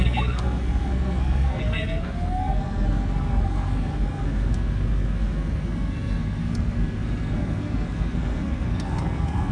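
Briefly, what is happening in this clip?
Ambulance siren heard from inside the moving ambulance over steady engine and road noise.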